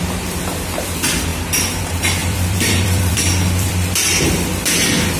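Metal knocks and clanks from compressor parts being worked on: about seven strokes roughly half a second apart, the last two loudest. A steady low hum runs underneath.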